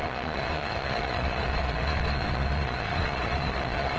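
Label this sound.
diesel locomotive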